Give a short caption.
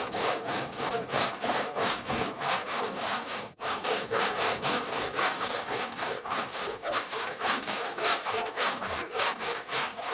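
Hand saw cutting through a wooden tree branch used as a new axe handle, held in a vise.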